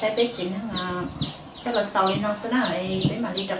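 Chickens calling: many short, high calls that fall in pitch, one after another throughout, heard under a woman's talking.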